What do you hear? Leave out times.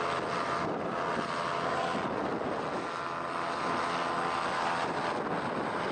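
Christy 463 PC hovercraft running across the water: its thrust and lift engines and caged thrust propeller make a steady loud drone, with the pitch shifting now and then.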